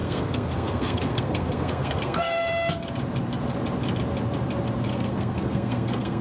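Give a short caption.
Steady running noise of an FS E.656 electric locomotive heard from its cab at speed.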